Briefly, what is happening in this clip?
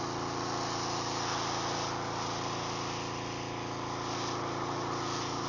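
Pressure washer running steadily, with the hiss of its fan spray blasting the concrete swelling and fading as the wand sweeps across the surface.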